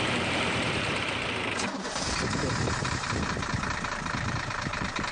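An engine running with a steady hum. About two seconds in the sound cuts abruptly and carries on rougher, with uneven low knocks.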